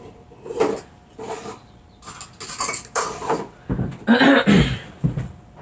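Small hard objects being handled and knocked on a tabletop: a string of short, irregular clinks and clatters, the loudest about four seconds in.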